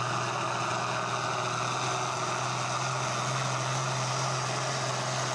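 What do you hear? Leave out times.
International Harvester diesel farm tractor pulling a weight-transfer sled at full throttle, its engine running hard with a steady low note.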